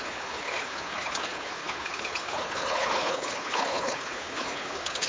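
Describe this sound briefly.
MTZ-80 tractor running, with a steady metallic clatter and rattle of machinery.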